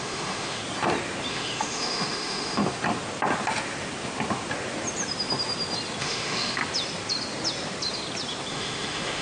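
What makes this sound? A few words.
bird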